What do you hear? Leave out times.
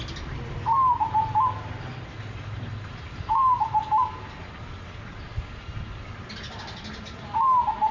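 Crossbred zebra dove (perkutut) singing.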